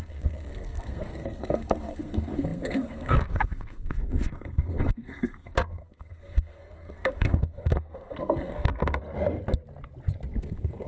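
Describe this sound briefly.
Muffled underwater sound from a diver's camera housing: a low, uneven rumble with gurgling bubbles from a scuba diver's exhalations and scattered small clicks.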